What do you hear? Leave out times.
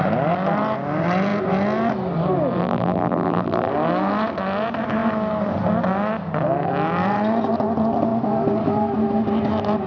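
Drift cars running together, their engines revving hard and falling back over and over as they slide, with tyres squealing through much of the run.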